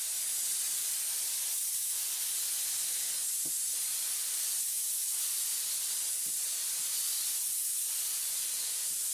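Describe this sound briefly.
Air spray gun hissing as it sprays candy paint, in long trigger pulls.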